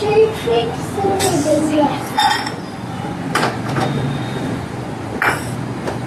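Metal cookware clinking as a small pan is set on a gas stove burner and steel bowls are handled: a few sharp clinks, the loudest about two seconds in, then two more spaced a second or two apart.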